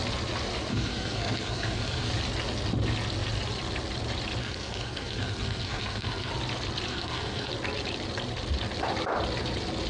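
Coated chicken pieces deep-frying in oil in a kadai: a steady crackling sizzle. A light knock comes about three seconds in, and a sharper, louder knock about nine seconds in.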